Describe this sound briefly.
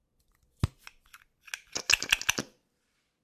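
Hands opening and handling small plastic makeup containers and glitter pots.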